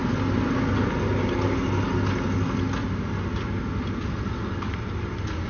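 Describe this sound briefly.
A motor vehicle engine running steadily, its hum shifting in pitch now and then.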